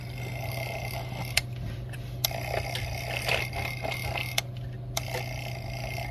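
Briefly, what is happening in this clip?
Thin cutting wire being drawn under the cracked front glass of a Redmi 10C display, scraping and crackling as it cuts through the adhesive between the glass and the screen, with a few sharp ticks and two short pauses.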